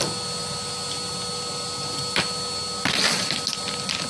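Chimney sweep's rods knocking and clattering as they are worked through a dust sheet into the stove's flue: a single click near the start, another midway, then a quick run of knocks about three seconds in. A vacuum cleaner runs steadily underneath.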